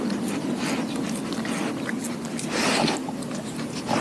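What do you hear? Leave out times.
A Doberman licking and chewing leftover raw food scraps off concrete: wet tongue smacks and irregular clicks of teeth.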